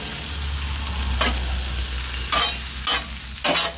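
Shrimp, scallops, onions and mushrooms sizzling on the steel top of a 22-inch Blackstone griddle, with a low hum underneath. A metal spatula scrapes and clicks against the griddle about four times in the second half.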